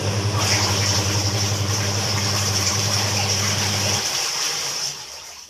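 Twin-tub washing machine's spin-dryer motor running with a low hum and a rush of water, cutting off about four seconds in and winding down.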